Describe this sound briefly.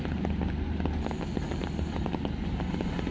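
Outdoor city street ambience: a steady wash of traffic noise with a low rumble, and many small scattered ticks over it.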